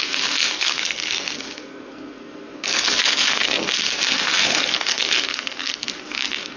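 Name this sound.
cat toy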